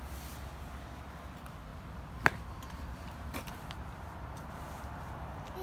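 Steady low background rumble, with one sharp click a little before halfway through and a fainter click about a second later.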